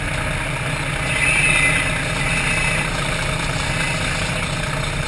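A fishing trawler's engine running steadily, a low even hum over the noise of the deck and sea.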